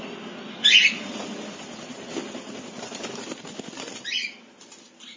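Male cockatiel giving two short, loud contact calls to its mate, the first about half a second in and a shorter, falling one near the end. Scuffling and wing-flapping sounds come between and after them as the bird moves.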